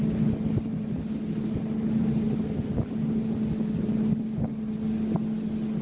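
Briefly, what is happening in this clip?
Outboard motor of a Marlin 18 rigid inflatable boat running steadily at speed, a constant hum, with wind buffeting the microphone.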